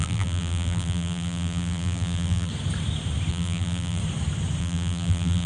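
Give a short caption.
Steady low outdoor rumble of wind and moving water.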